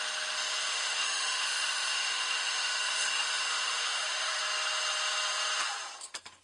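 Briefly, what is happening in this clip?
A small milling machine's spindle motor runs steadily while a twist drill bores a small hole in a brass model-engine cylinder head.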